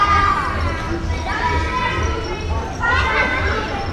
narrow streets, Novigrad, Croatia - evening walk
16 July 2013, 21:18